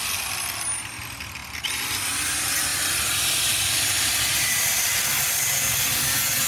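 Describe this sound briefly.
Angle grinder with a cutting disc grinding away the edges of a cut-out in a bus's fiberglass side wall.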